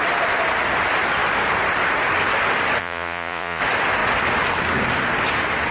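Arena crowd applauding: dense, steady clapping.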